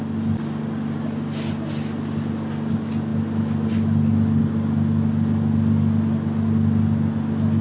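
A steady low hum of room machinery, made of several fixed low pitches, with a few faint, brief noises over it near the start, about one and a half seconds in and about three and a half seconds in.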